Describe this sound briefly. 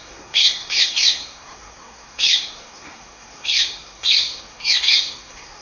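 A flock of parrots calling: shrill screeches repeated in quick clusters.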